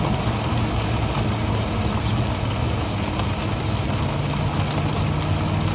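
Rain falling steadily in a thunderstorm, an even hiss of drops, with a low steady hum running underneath; a second low tone joins the hum about halfway through.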